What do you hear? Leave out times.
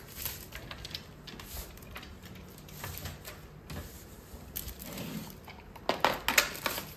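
Small salon items being handled and put away: scattered clicks, light knocks and plastic rustling, with a few louder knocks.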